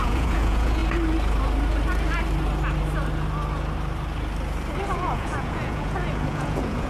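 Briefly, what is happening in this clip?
City street ambience.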